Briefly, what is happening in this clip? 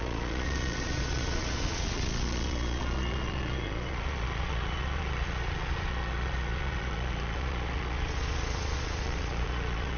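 An engine running steadily.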